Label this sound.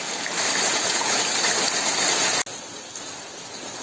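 rain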